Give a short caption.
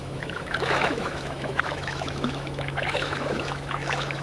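Kayak under way.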